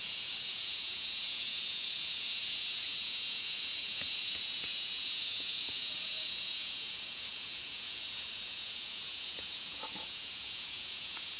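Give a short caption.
Dense chorus of forest insects, a steady high shrill hiss.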